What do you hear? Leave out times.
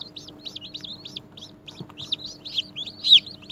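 Hatching chicken chicks peeping in high, short cheeps.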